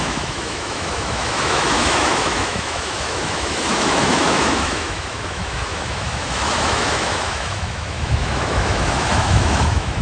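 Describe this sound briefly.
Small waves breaking and washing up on a sandy beach.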